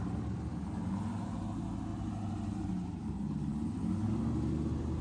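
C5 Chevrolet Corvette's V8 running at low revs as the car pulls away slowly, a steady exhaust note whose pitch dips about three seconds in and then rises slightly.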